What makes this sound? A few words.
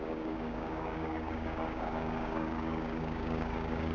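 helicopter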